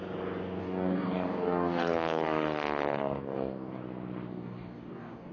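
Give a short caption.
North American SNJ-3 Texan's Pratt & Whitney R-1340 Wasp radial engine and propeller in an aerobatic display pass.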